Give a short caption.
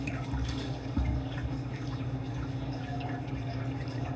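Steady hum of a saltwater reef aquarium's pumps.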